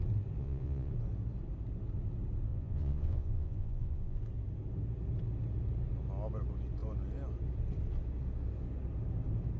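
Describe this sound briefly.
A car driving on city streets, heard from inside the cabin: a steady low rumble of engine and tyres.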